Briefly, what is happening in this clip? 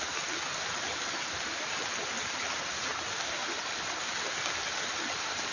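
Heavy rain falling in a steady, even hiss, with a few sharper drop ticks now and then.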